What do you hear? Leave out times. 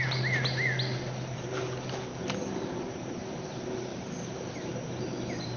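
Woodland ambience: steady insect buzzing under a low hum.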